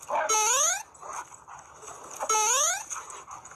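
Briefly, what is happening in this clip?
A dog yipping quickly.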